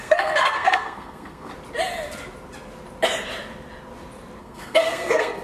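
Short, muffled bursts of laughter and coughing from two teenage girls with their hands over their mouths, several bursts a second or so apart. One of the girls has a cold.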